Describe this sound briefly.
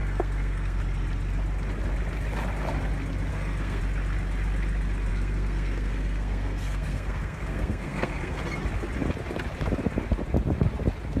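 Toyota 4x4's engine running as it drives over a rough dirt track, heard from inside the cab with a steady low rumble.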